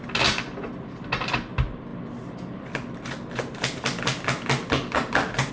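A tarot deck being handled and shuffled by hand: cards clicking and snapping against each other, a few scattered clicks at first, then a quick run of about four to five clicks a second in the second half.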